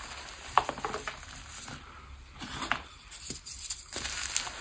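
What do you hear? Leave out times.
Hands crushing and crumbling pressed gym-chalk blocks into loose chalk powder: soft, dry crunching and crackling.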